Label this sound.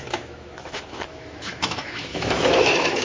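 ceiling fan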